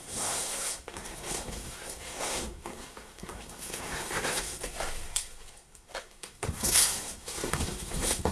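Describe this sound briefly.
Unboxing handling noise: cardboard box and packing paper rustling while a metal rocket stove and its wire fuel shelf clink and knock.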